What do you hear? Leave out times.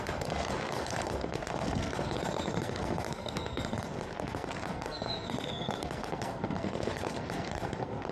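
Many fireworks going off together: a dense, unbroken barrage of bangs and crackles. A few short falling whistles come through it.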